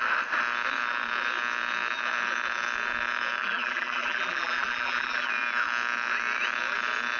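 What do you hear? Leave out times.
Shortwave radio tuning noise.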